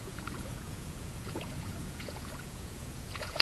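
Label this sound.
fish splashing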